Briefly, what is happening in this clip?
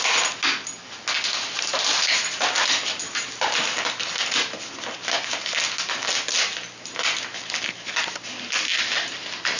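A dog nosing and mouthing at a small gift-wrapped present, the wrapping paper crinkling and tearing in irregular crackles.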